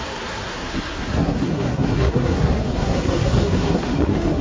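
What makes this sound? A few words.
wind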